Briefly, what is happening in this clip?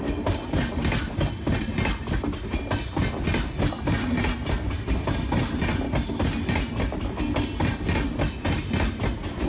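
Wheels of a long train of air-conditioned passenger coaches passing close by at speed, a loud, steady, rhythmic clickety-clack of wheels over rail joints over a low rumble.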